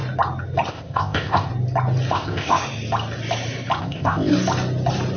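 Hands mixing and kneading wet pizza dough in a plastic bowl, a rhythmic squelching about three times a second, over a low steady hum.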